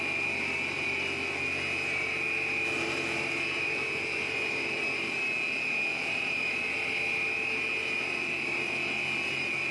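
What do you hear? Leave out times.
A 2400 mm stretch film machine running: a steady, loud machinery hum of its motors, gearboxes and blowers with a constant high whine on top.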